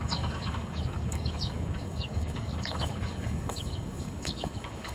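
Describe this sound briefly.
Small birds chirping in short repeated calls over a low rumble.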